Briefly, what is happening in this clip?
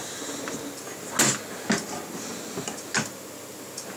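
A few sharp clicks and knocks from handling a metal LED light bar.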